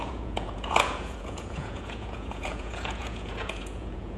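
Cardboard packaging and a small clear plastic bag being handled: scattered taps, scrapes and crinkles, with one louder knock about a second in.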